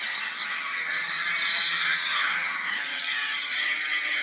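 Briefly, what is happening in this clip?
Two-stroke glow engine of a control-line stunt model airplane buzzing at high pitch as it flies its circles.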